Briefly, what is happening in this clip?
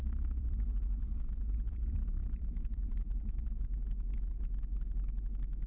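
Steady low rumble of a slow-moving car's engine and tyres on the road, heard from the camera vehicle driving uphill.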